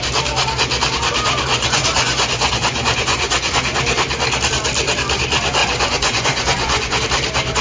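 Red onion being grated on a metal hand grater: quick, even rasping strokes, several a second, with no break.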